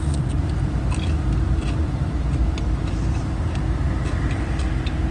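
Crunchy biting and chewing of a crisp-battered Popeyes fried chicken tender: small, scattered crackles of the crust over a steady low hum of the car.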